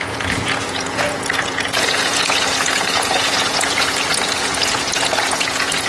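Marinated chicken pieces deep-frying in refined oil in a pan on an induction cooktop: a dense, steady sizzle packed with small pops and crackles, with a thin steady hum underneath.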